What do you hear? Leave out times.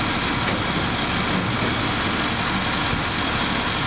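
Miniature-railway diesel locomotive running steadily under way, heard from the open coach right behind it, over a constant rush of wheel and wind noise.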